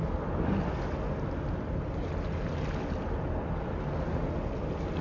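Steady low rumbling noise of wind on the microphone by open water, mixed with the distant rumble of a large ship under way; no clear engine note stands out.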